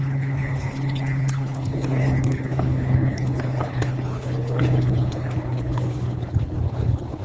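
Small motor running with a steady hum and a faint high whine, with light rattling clicks; the hum fades out about six and a half seconds in.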